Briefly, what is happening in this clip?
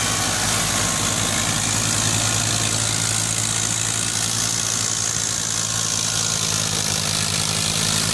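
Fiat 640 tractor's four-cylinder diesel engine running steadily under load, powering a wheat thresher, with the thresher's steady noise over the engine.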